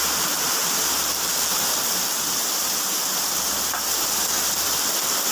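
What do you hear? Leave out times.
Heavy rain pouring down onto a flooded street, a loud even hiss.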